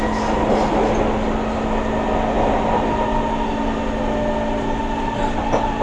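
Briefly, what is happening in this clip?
Interior of a Kawasaki-built SMRT C151 metro car under way, with a steady hum and wheel-on-rail noise.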